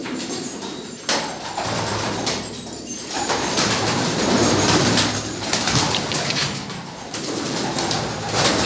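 Domestic pigeons cooing in a small loft, with wing flaps and scuffling, and a sharp knock about a second in.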